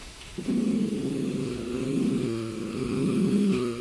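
A puppy growling low and rough, starting just under a second in and holding for about three seconds.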